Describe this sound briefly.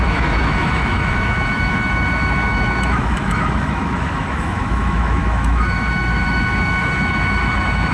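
Multi-spindle CNC wood router running: a steady low rumble under a high, many-toned spindle motor whine.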